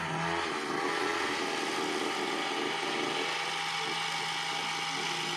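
Zomax ZNG 4303 brush cutter's two-stroke engine running at a steady speed.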